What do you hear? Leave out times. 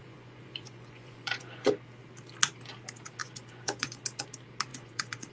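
Typing on a computer keyboard: irregular runs of quiet keystrokes over a steady low hum.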